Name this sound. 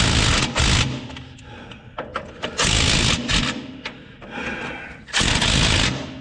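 power wrench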